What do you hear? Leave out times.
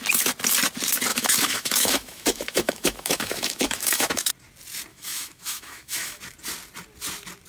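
Slime being squeezed, kneaded and stretched by hand, giving dense runs of wet clicks and crackles, with quieter squishing stretches between.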